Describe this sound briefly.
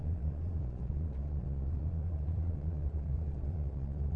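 Scania L94UB bus's 9-litre turbocharged inline-six diesel (Scania DSC9) running with a steady low rumble.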